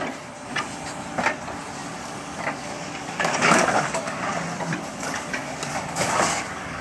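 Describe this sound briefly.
Komatsu hydraulic excavator's diesel engine running with a steady hydraulic whine as its grapple picks scrap metal off a trailer. Several sharp metal clanks and crashes come from the scrap.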